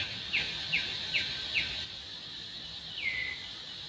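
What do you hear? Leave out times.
Forest ambience of birds and insects.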